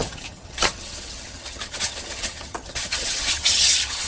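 Cardboard box being opened and handled: cardboard surfaces scraping and rubbing against each other, with a few short sharp rips or knocks, busiest from about two seconds in.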